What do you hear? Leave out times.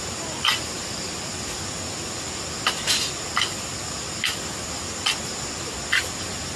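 Insects, crickets or similar, chirring steadily and high-pitched.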